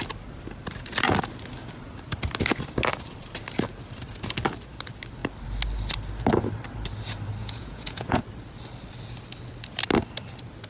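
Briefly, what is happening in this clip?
Snap-off utility knife blade slicing through bars of soap.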